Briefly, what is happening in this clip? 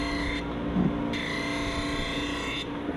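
ANCA CNC tool grinding machine running a cycle.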